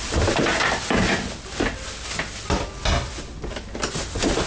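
Plastic packaging crinkling and rustling as the wrapped metal parts of an over-the-sink dish rack are handled, with a few knocks of the parts.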